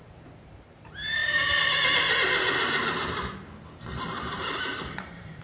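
A horse whinnies about a second in: a long, loud, high call that slides down in pitch over about two seconds, followed by a second, shorter call.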